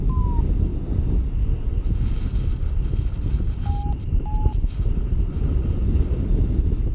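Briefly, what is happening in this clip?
Wind rushing over the microphone in flight under a paraglider.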